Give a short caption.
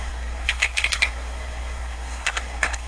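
Typing on a computer keyboard in short runs of keystrokes.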